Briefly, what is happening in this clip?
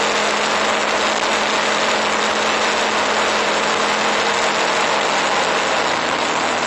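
Motorcycle engine running at a steady cruising speed, mixed with loud wind rushing over the camera's microphone.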